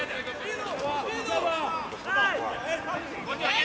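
Several voices of football players and people on the touchline shouting and calling over one another during play; the calls are short, rising and falling in pitch, with no clear words.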